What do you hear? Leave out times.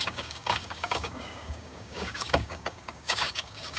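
Pages of a paperback book being turned by hand: a series of short papery rustles and flicks.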